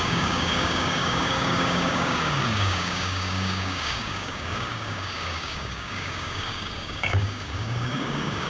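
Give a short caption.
Kawasaki jet ski engine running underway, its pitch rising and falling again and again as the throttle is worked, over the hiss of water spray from the wake.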